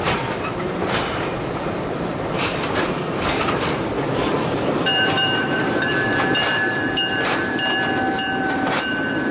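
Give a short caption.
Diesel switcher locomotive moving with wheel rumble and clicks over rail joints.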